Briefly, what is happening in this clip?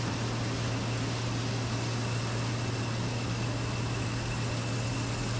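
Gleaner combine harvester running.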